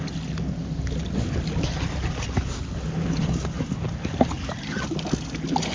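Wind rumbling on the microphone, with a few faint clicks and knocks scattered through it.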